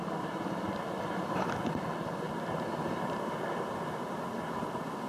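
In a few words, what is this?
helicopter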